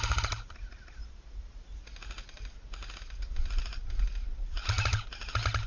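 Airsoft rifles firing on full auto: a rapid burst of clicks lasting under a second at the start, then two shorter bursts about four and a half and five and a half seconds in.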